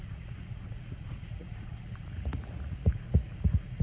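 Horse's hooves thudding dully on a soft sand arena floor, with a few loud thuds in the last second. A steady low rumble underlies them, typical of wind on the microphone.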